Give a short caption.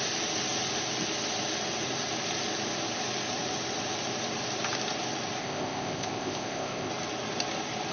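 Spinach, green chillies and dried red chillies sizzling in hot oil while a spatula stirs them in a pan. A few light spatula clicks come first.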